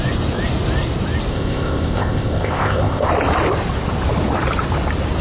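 Water splashing and sloshing, heaviest about three seconds in, as a big fish swirls and thrashes at the surface, over a steady high buzz of insects.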